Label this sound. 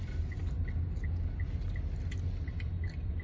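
car interior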